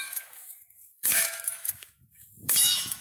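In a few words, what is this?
rifle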